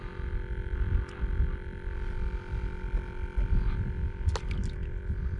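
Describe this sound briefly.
Gusty wind buffeting the microphone, an uneven low rumble, over a steady faint electrical hum. A few sharp clicks.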